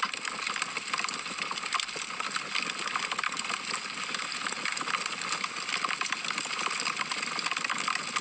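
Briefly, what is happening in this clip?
Wood fire crackling steadily, logs burning in a fireplace: a dense, irregular run of small pops and snaps over a soft hiss.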